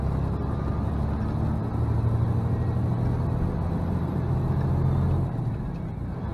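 Semi truck's diesel engine running under way with road noise, a steady low drone that eases off slightly about five seconds in.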